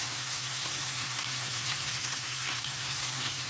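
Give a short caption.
Whole mackerel (galunggong) sizzling in hot oil in a stainless steel pot, a steady hiss full of fine crackles.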